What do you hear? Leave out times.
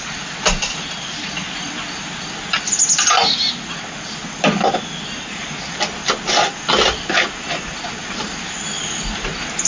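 Glass canning jars and a plastic canning funnel clinking and knocking as applesauce is ladled in.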